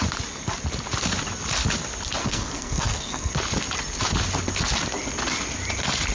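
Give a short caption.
Footsteps of people walking on a dirt forest trail strewn with dry leaves: an irregular run of crunches and light clicks.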